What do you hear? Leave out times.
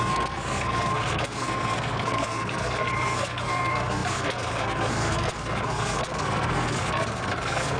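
Ottawa drag saw at work: its hit-and-miss engine runs with a steady run of knocks while the long crosscut blade drags back and forth through a log.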